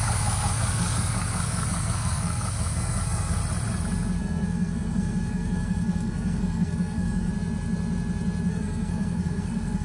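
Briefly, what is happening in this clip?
Custom 1998 Camaro Z28's upgraded V8 idling steadily with a low rumble.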